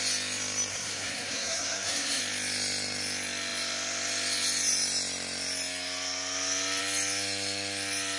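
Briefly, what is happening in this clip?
Brush cutter fitted with a 12-inch circular saw blade, its small engine running steadily under load while cutting grass.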